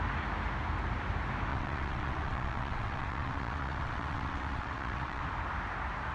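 Steady distant engine rumble under an even hiss, with no rise or fall in level.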